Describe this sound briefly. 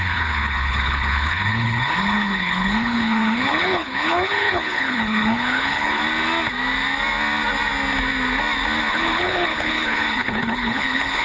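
Formula SAE race car's engine heard from onboard, revving up and falling back over and over as the car accelerates and slows between corners of an autocross course.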